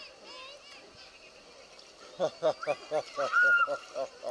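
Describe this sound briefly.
Outdoor pool din of distant children's voices over lapping and splashing water.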